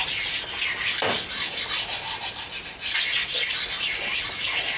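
Coarse side of a diamond bench stone rubbed in repeated strokes along the cast-iron ways of an Atlas 10F lathe, a rasping scrape with each stroke, stoning down dings and raised spots. A single sharp knock comes about a second in, then a quieter spell before the strokes pick up again about three seconds in.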